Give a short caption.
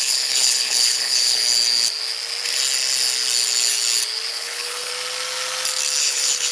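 Angle grinder with an abrasive wheel grinding down an aluminum full roller rocker arm clamped in a vise, to give it clearance so it no longer hits the rocker stud. The motor whines steadily while the high grinding hiss breaks off several times as the wheel is lifted away, and the whine rises a little in pitch whenever the wheel runs free.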